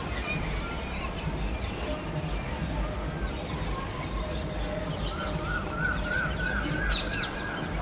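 Outdoor background noise with a steady low rumble and birds chirping here and there. Just past the middle, one bird gives a quick run of about nine repeated chirps, about four a second, lasting some two seconds.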